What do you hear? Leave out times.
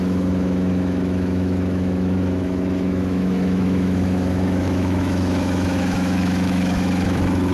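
Boat engine running steadily at speed, its pitch holding almost constant, with water rushing and splashing along the hull.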